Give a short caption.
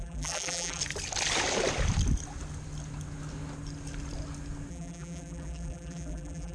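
Hooked fish splashing at the surface beside a plastic kayak.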